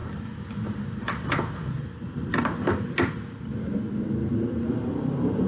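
Five short, sharp clicks, a pair then a quick run of three about a second later, over a faint low background hum.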